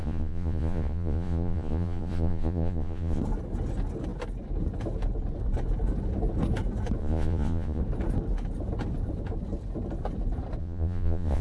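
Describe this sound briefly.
Vehicle driving over a rough, unpaved track.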